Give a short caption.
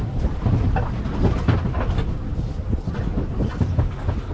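Wind rumbling on the microphone aboard a drifting boat, with short splashes of water against the hull.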